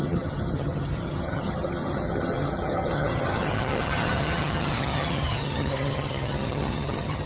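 A vehicle's motor noise with a whine that falls in pitch about four and a half seconds in and then holds steady, over wind rumbling on the microphone.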